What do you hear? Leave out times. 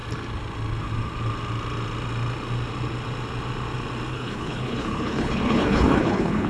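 Honda XRE 190 motorcycle's single-cylinder engine running steadily at road speed, heard from the rider's seat.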